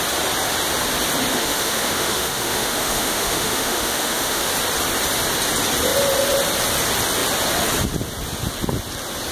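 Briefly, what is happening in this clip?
Heavy thunderstorm downpour, a dense steady rush of rain.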